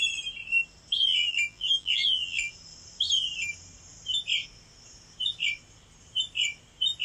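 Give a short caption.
Small birds chirping in short, high, repeated notes.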